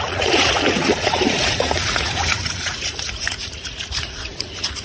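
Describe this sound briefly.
A Newfoundland dog wading and splashing through shallow river water with a stick in its mouth, water sloshing around its legs.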